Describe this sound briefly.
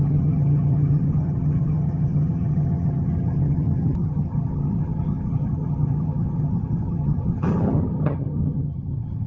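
Holden VE SS wagon's 6.0-litre V8 idling through a freshly fitted 3-inch stainless straight-piped exhaust with the mufflers deleted: a loud, deep, steady rumble.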